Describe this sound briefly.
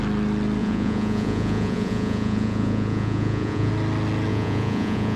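Craftsman riding mower's newly swapped-in engine running steadily at a constant speed while the mower mows.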